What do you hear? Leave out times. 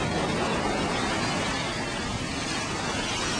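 Ocean surf washing in on the beach.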